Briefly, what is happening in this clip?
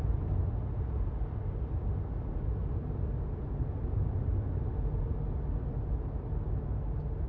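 Steady low tyre and road noise heard inside a Tesla's cabin at freeway speed, around 60 mph.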